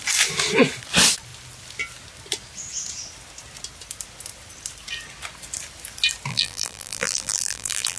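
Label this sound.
frying oil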